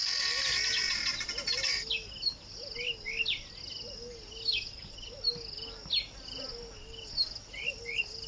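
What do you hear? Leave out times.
Bushveld ambience.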